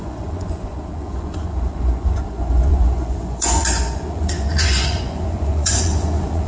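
Hangers clicking and scraping on a metal clothes rail as garments are pushed along it, with several sharp clicks in the second half over a low steady rumble.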